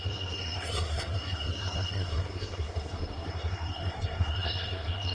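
Diesel engine of a rail work vehicle running steadily at idle, a constant low rumble with a thin steady whine above it. A few faint short bird chirps come through near the middle.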